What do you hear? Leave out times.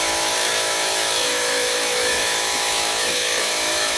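Electric dog grooming clippers with a number 5 blade running with a steady hum, with a few light knocks.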